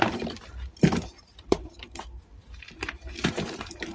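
Blocks of dyed, reformed gym chalk crushed by hand: several sharp crunches about a second apart, with softer crumbling between as the chalk breaks apart.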